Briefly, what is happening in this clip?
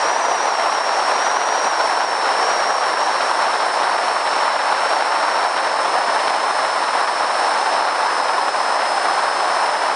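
Steady rush of airflow over a wingtip-mounted camera on a Zenith CH 650 light aircraft in flight, mixed with the aircraft's engine and propeller, with a thin steady high whine above the rush.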